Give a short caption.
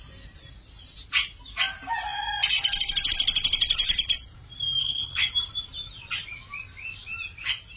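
Caged pelatuk beras singing.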